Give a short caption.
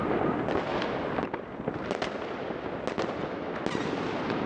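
Many fireworks and firecrackers going off across a city at once: a dense, unbroken crackle of bangs and pops.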